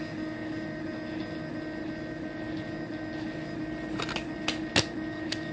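Original Prusa i3 3D printer running its bed calibration, the PINDA probe searching for a calibration point: a steady hum of fans and stepper motors, with a few sharp clicks in the last two seconds.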